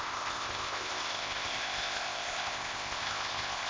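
Vintage tractor engine running steadily at low revs as the tractor drives slowly past close by.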